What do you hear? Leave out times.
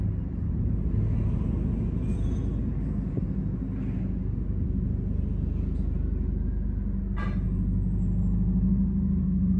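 Steady low mechanical rumble.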